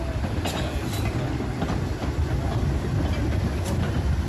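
Narrow-gauge steam train running in the dark: a steady low rumble with a few scattered clicks.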